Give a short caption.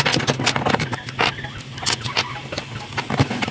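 Plastic Lego bricks clicking and rattling as they are handled and pressed onto a baseplate: many irregular sharp clicks throughout.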